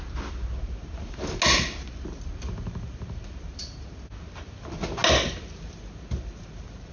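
Thrown bo-shuriken (steel throwing spikes) striking the target twice, each a sharp impact with a short ringing tail, about three and a half seconds apart. A faint click falls between them.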